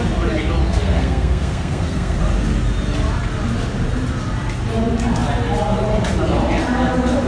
Soundscapes > Urban
Guesthouse Street Ambience, Sawatdee, Bangkok, Thailand (Feb 23, 2019)
Ambient recording near Sawatdee Guesthouse in Bangkok, Thailand, on February 23, 2019. Includes local street sounds, conversations, and passing traffic.
ambience, Bangkok, conversations, field, guesthouse, recording, Sawatdee, street, Thailand, traffic, urban